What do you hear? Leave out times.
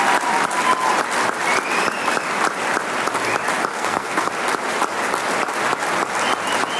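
A large audience applauding steadily.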